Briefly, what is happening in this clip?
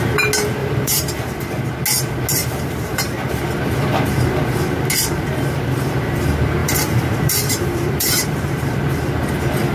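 A metal spatula scraping and clinking against a black kadai as dry poha (flattened rice) is stirred and tossed while it heats. Irregular clinks and scrapes sound over a steady low hum.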